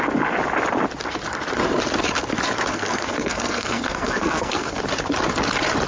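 Dense rustling and crackling of leaf litter with many small clicks close together: an army ant column swarming over the forest floor. It drops briefly about half a second in.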